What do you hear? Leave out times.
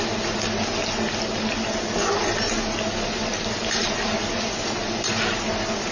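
Onion pakoras deep-frying in hot oil in a metal kadhai: a steady sizzle, with a metal utensil clinking and scraping against the pan now and then as they are stirred and turned.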